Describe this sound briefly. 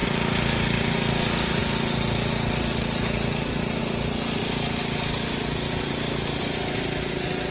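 Bunton 36-inch walk-behind mower's engine running steadily under load while cutting grass.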